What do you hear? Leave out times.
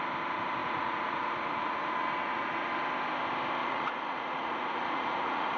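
Antique Frick sawmill running: a loud, steady mechanical drone of the mill's drive and spinning saw blade.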